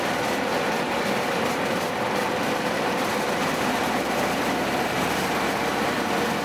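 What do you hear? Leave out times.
A Number 1 Lane circular sawmill running, its large circular blade spinning under power from an International UD18 diesel engine while a log is sawn into boards. The mill and engine make a steady, loud mechanical noise with a constant hum.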